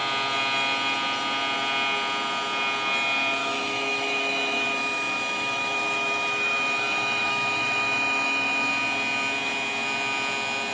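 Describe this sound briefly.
Small submersible pump's electric motor running steadily with a humming, buzzing whine.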